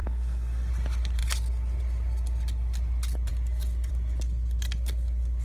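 Small paper leaflet being unrolled and fiddled with by hand, giving scattered light crinkles and clicks over a steady low hum.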